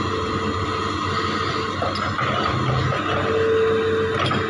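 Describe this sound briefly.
Hitachi Zaxis 210F amphibious excavator working, its diesel engine running steadily under a whine that breaks on and off as the boom and arm move. Several sharp metallic clanks come at intervals.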